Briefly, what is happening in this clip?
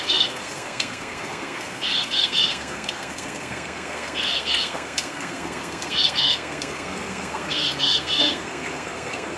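Elegant tit singing.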